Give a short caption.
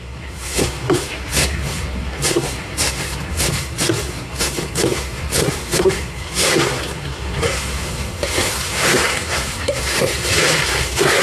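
Slime being squeezed and kneaded by hand, making many small sticky clicks and pops.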